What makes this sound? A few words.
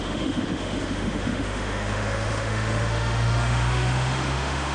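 car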